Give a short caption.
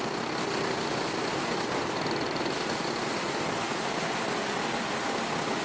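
Multi-head computerized embroidery machine (Jintel) running, its needle heads stitching together in a steady, dense mechanical clatter.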